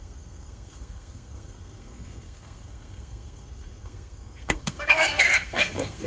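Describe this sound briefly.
Insects, likely crickets, trill steadily and high.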